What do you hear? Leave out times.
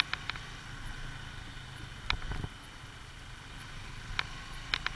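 AJS Tempest Scrambler 125 motorcycle's single-cylinder engine running steadily at road speed, heard from a camera on the moving bike. Sharp clicks and knocks are scattered throughout.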